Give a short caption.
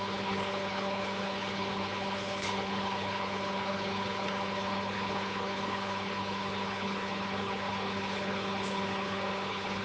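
Steady machine hum.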